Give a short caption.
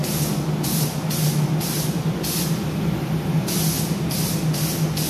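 Air spray gun spraying paint.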